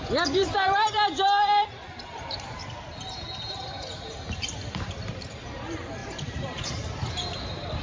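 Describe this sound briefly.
Basketball game in a large gym: a ball dribbling on the hardwood court amid voices of players and spectators, with a few short, loud squeals.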